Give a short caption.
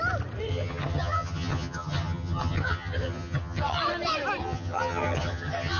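Scattered voices of volleyball players calling out across an outdoor court. A vehicle passes early on.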